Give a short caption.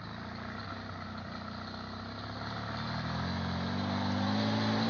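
Air-cooled flat-four engine of a VW Beetle-based off-road buggy revving hard under load on a steep dirt climb.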